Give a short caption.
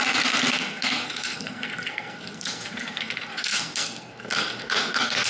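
A stream of small plastic balls rolling and clacking along a plastic marble-run track in rapid runs of clicks, mixed with water pouring and splashing through the course.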